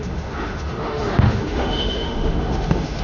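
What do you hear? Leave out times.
Basketball bouncing on a court: a few irregular thuds rather than a steady dribble.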